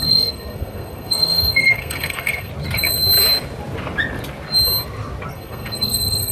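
Playground swing squeaking under an adult swinging high: a short, high-pitched squeal of metal on metal about every second and a half, once for each pass of the swing.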